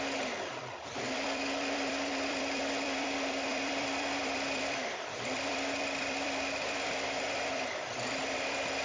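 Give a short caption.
Electric hand blender with a chopper-bowl attachment running steadily, puréeing tofu with water.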